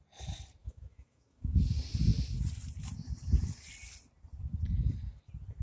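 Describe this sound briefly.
Dry fallen leaves rustling and crackling.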